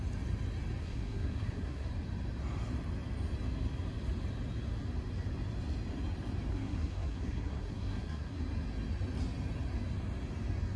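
Empty coal hopper cars of a freight train rolling past, a steady low rumble of steel wheels on the rails.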